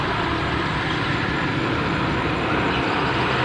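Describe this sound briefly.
Steady rushing of flowing river water.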